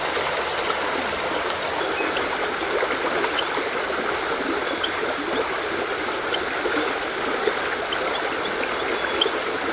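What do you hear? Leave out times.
Steady rushing of a small forest creek, with short high-pitched bird chirps.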